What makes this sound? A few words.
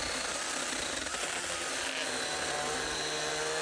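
chainsaw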